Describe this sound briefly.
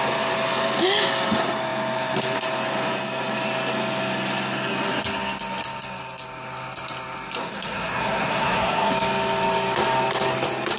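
Robot vacuum cleaner running: a steady motor hum with a whine and a few steady tones.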